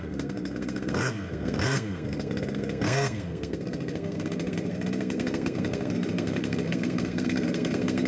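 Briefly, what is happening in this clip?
An HSP 1/5-scale RC truck's two-stroke petrol engine, fitted with a Dominator aftermarket exhaust, is idling.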